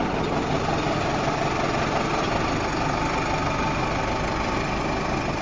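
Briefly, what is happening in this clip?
Case 105 JXU tractor's diesel engine running steadily while its homemade front crane lifts a 600 kg jumbo bag.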